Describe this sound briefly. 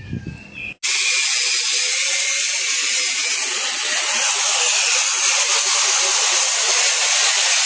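Angle grinder cutting steel rods.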